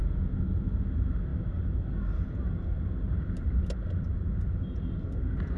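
Steady low rumble of a car being driven, heard from inside the cabin: engine and road noise, with a few faint light clicks in the second half.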